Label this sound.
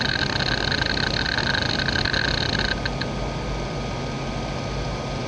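hard drive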